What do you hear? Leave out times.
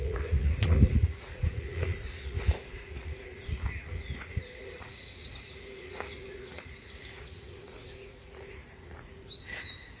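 Small birds calling in park trees.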